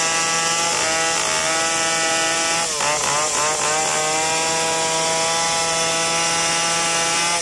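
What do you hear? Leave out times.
Two-stroke Stihl chainsaw ripping a log lengthwise, running at high revs under load.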